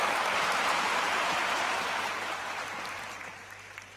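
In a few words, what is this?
applause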